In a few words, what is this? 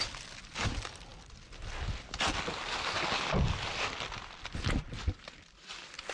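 footsteps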